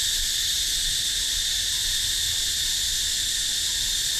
Angkor Thom, Preah Palilay
Crickets around the temple.